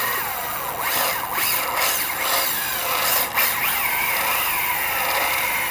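Fishing reel's drag screaming as a big fish, which the angler takes for a shark, strips line off. The whine wavers up and down in pitch, with a few short clicks in the middle.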